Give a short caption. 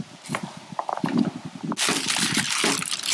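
Paper wrapping crinkling and rustling as food is unwrapped by hand.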